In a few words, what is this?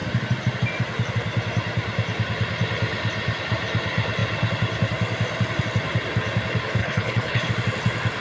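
truck engine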